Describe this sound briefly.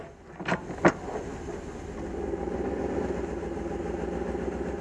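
Flat-towing rig of a Suburban pulling a Jeep Wrangler on a tow bar, heard at the rear hitch as it drives off.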